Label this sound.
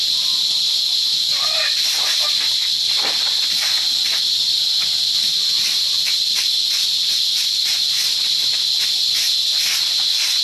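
rooster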